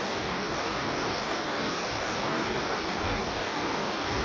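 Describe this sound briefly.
Mountain stream rushing, a steady, even sound of running water without a break.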